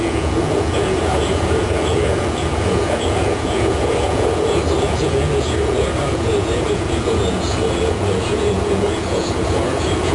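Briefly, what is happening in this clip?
Steady, continuous running noise of aquarium equipment in a fish room, the hum and bubbling of air pumps and filters, with no breaks or distinct events.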